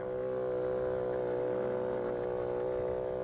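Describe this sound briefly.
Motorcycle engine running at a steady, unchanging throttle under the rider, with a low rumble throughout.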